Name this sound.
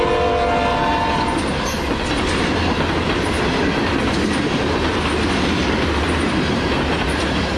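freight train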